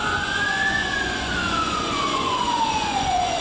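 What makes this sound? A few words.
fire engine siren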